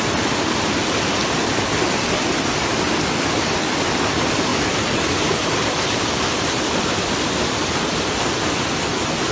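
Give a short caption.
Rocky mountain stream rushing over stones and between boulders: a steady, even rush of water.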